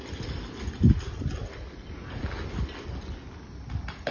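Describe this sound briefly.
A horse stepping on sand arena footing: a few scattered dull thuds.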